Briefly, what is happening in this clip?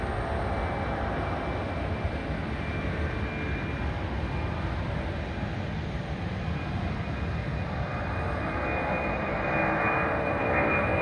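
Boeing 767-300ER freighter's twin jet engines at takeoff thrust.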